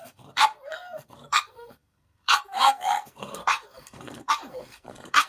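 Black pug barking in short, sharp barks about once a second, broken by a brief silent gap about two seconds in.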